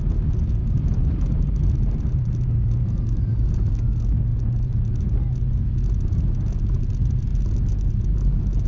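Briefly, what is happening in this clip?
Honda ADV160 scooter's single-cylinder engine running steadily under way. Its low note shifts a little a few times as the ride goes on.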